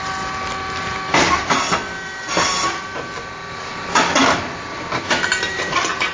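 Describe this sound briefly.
SYP9002 hydraulic rice cake popping machine running its production cycle.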